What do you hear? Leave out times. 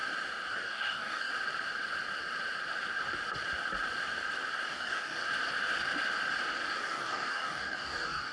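Whitewater rapids rushing steadily, with a few sharp knocks.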